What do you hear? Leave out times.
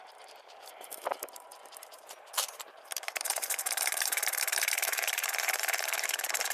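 A few light knocks of tools on metal.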